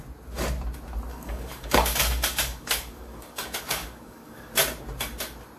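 Sprint car tire being rolled onto an aluminum Keizer wheel by hand: an irregular series of clicks and knocks as the rubber bead is worked over the rim.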